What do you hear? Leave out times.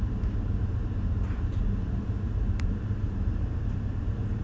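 Steady engine-room machinery hum.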